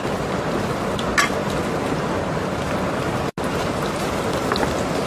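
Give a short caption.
Oyster mushrooms sizzling steadily as they deep-fry in hot oil in a pan over a wood fire.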